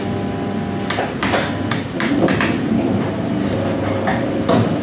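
A sharp switch click, then the foam indentation hardness tester's drive running with a faint steady hum as its indenter is lowered, with a few scattered clicks and ticks.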